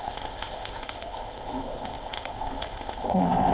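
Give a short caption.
Diver breathing through a scuba regulator underwater.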